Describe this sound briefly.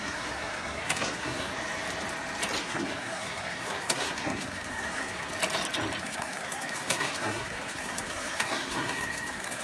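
Automatic slime extruding and cutting machine running.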